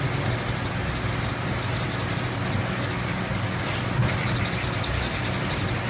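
Colored pencil scratching on paper in quick short shading strokes, faint, with one small tap about four seconds in and the strokes busiest just after it.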